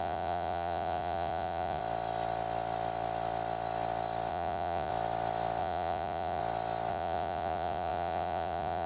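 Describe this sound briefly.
Craftsman 1.5 hp, 3-gallon direct-drive, oil-lubricated air compressor running with a loud, steady drone as its pump builds tank pressure toward the roughly 120 psi cut-out.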